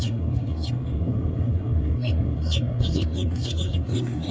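Newly hatched chicks peeping: a couple of quick high peeps at the start, then a run of rapid peeps from about two seconds in. Under them runs a steady low machine hum.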